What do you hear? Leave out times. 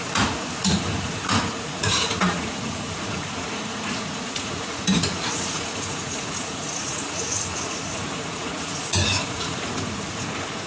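A metal spatula scraping and knocking against a frying pan as chicken gizzards and liver are stirred in a sizzling sauce, a dozen or so sharp clicks spread through.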